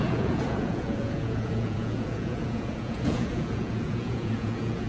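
R160 subway train standing at the platform, its equipment giving a steady low hum. Its doors close with a short thump about three seconds in.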